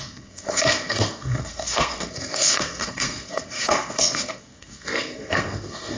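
Yu-Gi-Oh! trading cards being flicked off a hand-held stack and laid down on a tabletop: quiet, irregular card snaps and taps about once a second, with light rustling between them.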